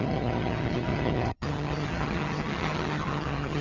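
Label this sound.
freight train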